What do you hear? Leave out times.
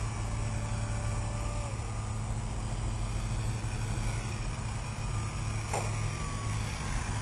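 Steady low rumble with the faint whine of a Multiplex EasyStar's brushless 400F electric motor, wavering slowly in pitch as the plane flies.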